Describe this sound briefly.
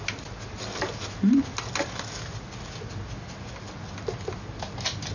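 Scattered small clicks and taps from makeup being handled while a blush brush is worked over the cheek.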